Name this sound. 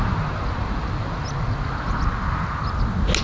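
golf club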